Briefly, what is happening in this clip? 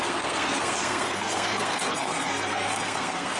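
Mitsubishi Fuso dump truck driving off over a gravel road: a steady rushing noise of tyres on gravel and the running engine, slowly fading.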